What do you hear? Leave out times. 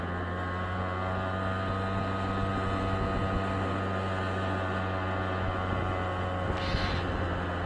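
Engine of a moving road vehicle running steadily as it drives along.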